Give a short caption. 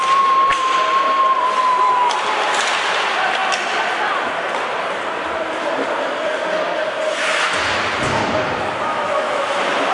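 Ice hockey play in a small rink.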